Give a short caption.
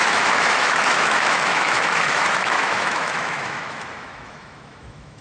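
Large audience applauding steadily.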